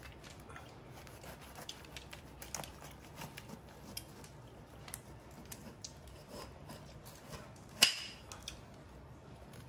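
Large knife cutting into the thick, knobbly rind of a whole jackfruit: quiet, scattered crunches and clicks as the blade works along the fruit, with one sharper knock about eight seconds in.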